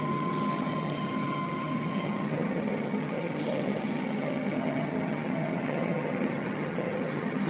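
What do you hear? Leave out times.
Automatic car wash tunnel running: a steady, loud wash of water spray and motor-driven cloth curtains and brushes slapping over a car.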